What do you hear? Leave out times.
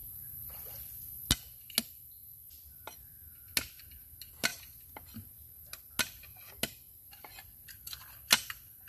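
A knife chopping on a wooden board.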